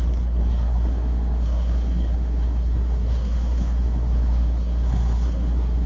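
Domestic cat purring steadily up close, a low continuous rumble with a soft breathy rasp coming back about every second and a half as it breathes.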